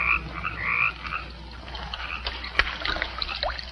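Frogs croaking, a quick run of several croaks in the first second and a half, then fainter scattered clicks.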